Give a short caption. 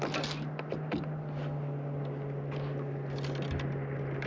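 A steady low motor hum that slowly grows louder, with scattered knocks and clunks of fishing gear and rods being handled on a boat's deck.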